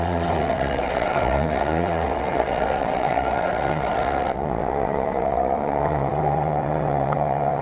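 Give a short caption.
UAZ-469 off-roader's engine working hard as it wades through deep water and mud, the revs rising and falling.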